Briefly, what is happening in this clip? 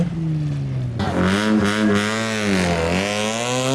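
Mazda RX-8's twin-rotor rotary engine held at steady high revs through a burnout.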